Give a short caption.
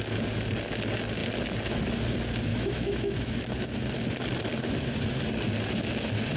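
Car driving through heavy rain, heard from inside the cabin: the engine runs steadily under a constant hiss of rain on the windscreen and wet road.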